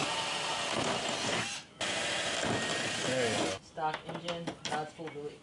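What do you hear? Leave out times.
Cordless drill drilling mounting holes through a fiberglass front bumper for a carbon fiber splitter.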